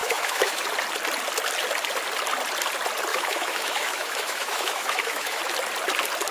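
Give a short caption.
Steady running water like a stream, an even rushing trickle.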